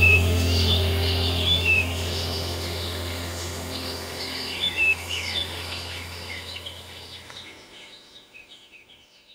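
Many birds chirping over a low steady hum, the whole sound fading out gradually in the second half.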